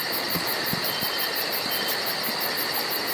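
Night-time chorus of crickets and other insects: a steady high trilling with a fast, evenly repeating chirp above it.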